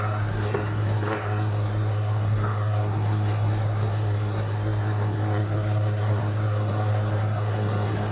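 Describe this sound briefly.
A vehicle engine idling: a steady low drone, with a few light clicks and knocks over it.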